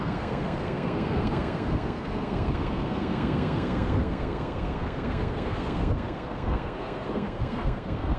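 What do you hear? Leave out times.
Fast river water rushing and splashing around a wildwater racing kayak running rapids, with wind buffeting the microphone.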